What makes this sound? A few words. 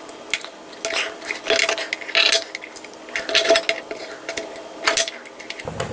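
metal parts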